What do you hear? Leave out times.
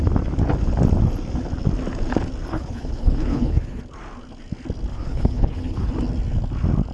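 Radon Swoop 170 full-suspension enduro mountain bike riding fast down a dirt flow trail: a steady rush of wind on the microphone and tyres rolling over the dirt, with knocks and rattles as the bike hits bumps.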